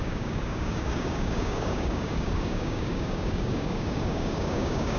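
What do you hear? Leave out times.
Sea surf breaking on a sand beach, a steady rush of surging water with wind buffeting the microphone.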